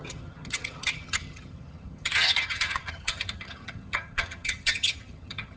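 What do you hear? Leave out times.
Ratchet and spark plug socket clicking and clinking in irregular short runs as new spark plugs are threaded into the Honda Civic's cylinder head by hand, not yet torqued.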